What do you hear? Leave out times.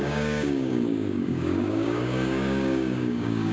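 Honda CRF motorcycle engine revved again and again through an aftermarket exhaust with a stainless header and aluminium muffler.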